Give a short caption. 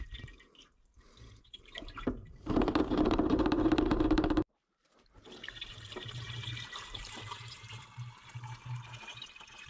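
Evapo-Rust Thermocure poured from a plastic jug into a tractor's radiator filler neck, gurgling and splashing as the radiator fills with the rust-removing flush.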